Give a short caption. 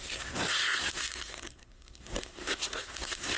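Packaging being handled: crinkling and tearing of wrapping, with scattered small taps and clicks and two short pauses.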